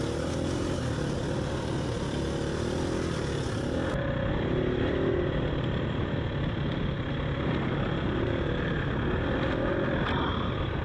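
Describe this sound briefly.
Dirt bike engine running while riding over a rough trail, its pitch rising and falling as the throttle opens and closes.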